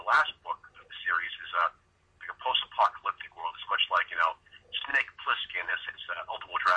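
Continuous talking over a telephone line, the voice thin and narrow-sounding.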